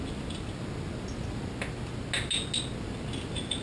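A few light clicks of a small engine's piston, wrist pin and connecting rod touching as they are handled and lined up, with a short cluster about halfway through. Otherwise the room is very quiet.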